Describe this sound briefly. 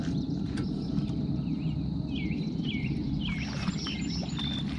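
Outdoor lakeside ambience.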